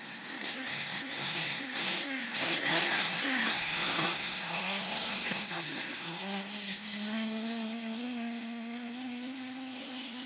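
A large-scale petrol RC car's two-stroke engine revving up and down in quick swings, about twice a second, then dropping briefly. From about six and a half seconds in it holds a steady high pitch and slowly fades as the car drives away.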